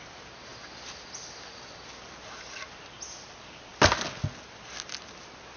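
A wooden stake is thrown down and lands about four seconds in with one sharp wooden knock, then a smaller knock and a couple of light taps as it bounces and settles.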